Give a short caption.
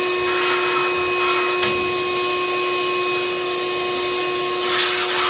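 Wet/dry vacuum running with a steady motor whine and hiss. Its brush nozzle sucks dust from a gas furnace's burners and manifold, with occasional short rattles against the metal.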